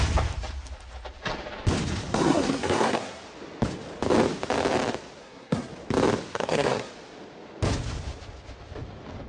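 Large Italian-style cylinder firework shell, a multi-salute, fired from close range: a heavy boom at the start, then a rapid string of about ten loud, sharp reports over the next six seconds as the shell breaks overhead, echoing and fading away near the end.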